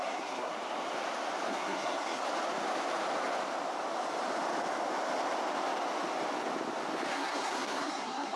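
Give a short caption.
Ocean surf breaking on the beach, mixed with wind.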